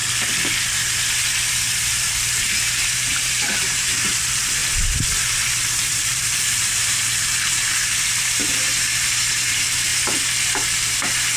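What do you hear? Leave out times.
Chicken pieces sizzling as they fry in hot oil in a frying pan.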